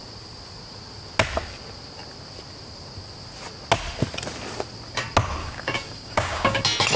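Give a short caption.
A hatchet chopping wood on a stump to split kindling.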